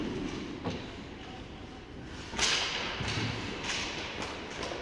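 Ice hockey play: skate blades scraping the ice and sticks and puck clacking, with one loud sharp crack about two and a half seconds in that echoes briefly.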